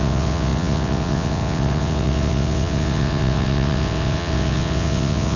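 Boat motor running at a steady, unchanging pitch while the fishing kayak moves across the lake, with a rush of water and wind behind it.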